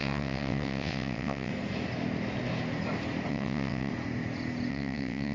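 An engine running steadily at idle, an even low drone that neither rises nor falls.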